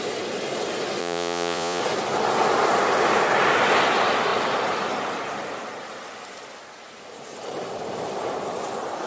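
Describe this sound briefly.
Ocean surf.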